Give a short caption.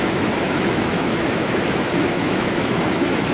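A small waterfall on a fast, swollen stream pouring over boulders: a steady, unbroken rush of water.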